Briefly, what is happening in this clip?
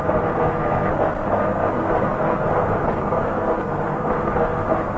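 Railway train running: a steady, continuous rumble and clatter of rolling stock on the track.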